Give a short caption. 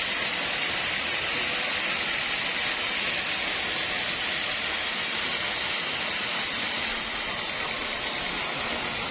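Band sawmill running, its band blade sawing through an old kayu jawa log: a steady, loud hiss and whine.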